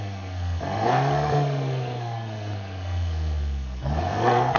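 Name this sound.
car exhaust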